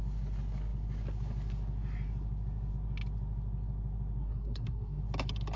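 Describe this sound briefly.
Steady low hum of a car idling, heard from inside the cabin, with a few light clicks and rustles from hands moving.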